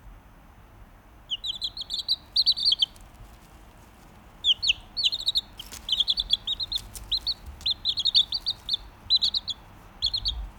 Sound effects > Animals
Wood Sandpiper Bird Calls 2
Recorded in springtime in a Brisbane, suburban backyard on a Zoom H4n Pro.